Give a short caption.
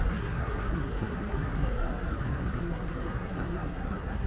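Electric skateboard riding on pavement: a steady rumble of wheels rolling, with wind rush and a faint low hum.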